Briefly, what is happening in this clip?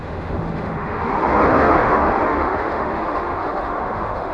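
Wind rushing over a handlebar-mounted camera microphone on a moving bicycle.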